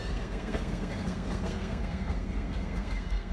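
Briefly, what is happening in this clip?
Diesel locomotives running light, without cars, one after another in separate clips. Each gives a low engine rumble and regular clicking of wheels over rail joints, growing louder as it approaches.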